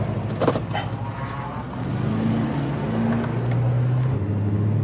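A car engine running steadily, with two sharp knocks about a second apart near the start, like car doors being shut.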